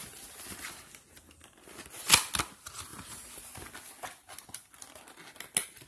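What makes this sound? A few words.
plastic bag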